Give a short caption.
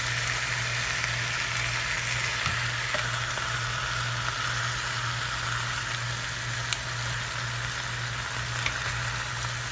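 Chicken drumsticks sizzling in a quarter cup of hot olive oil on a ridged griddle pan.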